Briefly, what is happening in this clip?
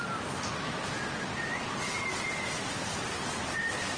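Thin whistled notes that waver and slide in pitch, coming and going throughout over a steady background hiss.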